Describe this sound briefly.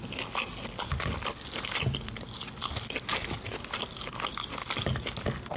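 Close-miked eating sounds: chewing and wet mouth smacks of someone eating mutton biryani with curry sauce, made up of many small clicks.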